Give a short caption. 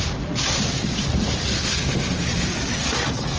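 Thin plastic bag crinkling and rustling as food is shaken out of it into a takeaway tray.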